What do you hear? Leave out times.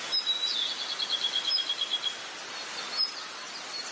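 Birds chirping.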